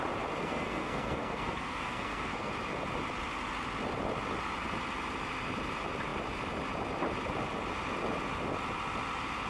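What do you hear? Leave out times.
Case 580L backhoe loader's diesel engine running while the hydraulic backhoe boom and bucket are worked.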